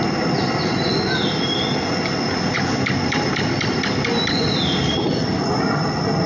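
Outdoor bird ambience: two short falling whistled calls and, near the middle, a quick run of about eight sharp chips, about five a second, over a steady high-pitched tone.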